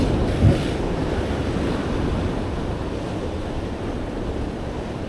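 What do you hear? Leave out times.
Ocean waves washing against rocks, with wind rushing over the microphone.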